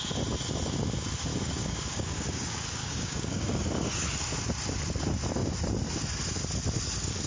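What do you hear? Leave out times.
Steady wind buffeting the microphone with tyre and road noise from a motorcycle riding down a winding hill road, a dense low rumble without a clear engine note.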